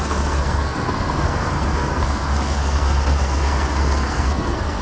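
Wind buffeting the microphone outdoors: a steady low rumble with a hiss over it, swelling and easing in gusts.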